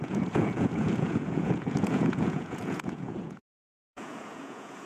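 Wind buffeting the microphone: a loud, rumbling rush with scattered crackles that cuts off abruptly about three and a half seconds in. It is followed by much quieter steady outdoor noise.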